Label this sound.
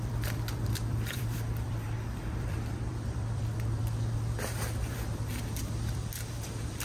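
engine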